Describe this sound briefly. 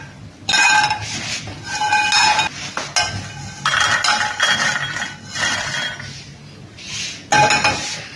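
Raw peanuts being stirred with a spatula in a dry stainless steel pan: they rattle and scrape, and the pan rings.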